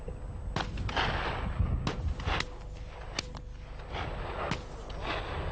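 Shotguns firing at driven pheasants: about five sharp shots at irregular intervals, some trailing off in a short echo, over a steady low wind rumble.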